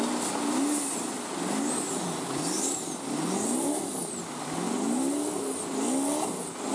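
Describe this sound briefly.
Off-road 4x4 engine revved hard again and again.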